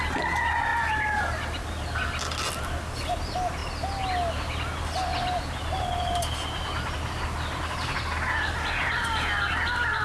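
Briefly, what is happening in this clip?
Chickens and small birds.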